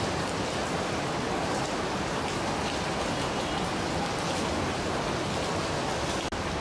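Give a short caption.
Steady rain falling on the glossy leaves of a flowering shrub: an even hiss with single drops striking the leaves close by.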